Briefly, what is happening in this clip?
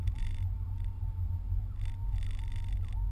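Toyota Corolla's four-cylinder engine and road noise heard inside the cabin during an autocross run: a heavy, steady low rumble, with a few brief higher hissing spells.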